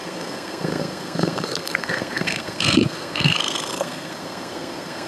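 A kitten right up against the camera microphone: fur rubbing and brushing over it with soft bumps and a few sharp clicks, the loudest knock a little after two and a half seconds in.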